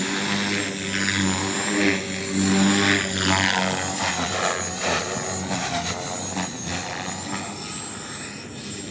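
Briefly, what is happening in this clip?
Radio-controlled model helicopters flying, a steady high whine with a rotor buzz.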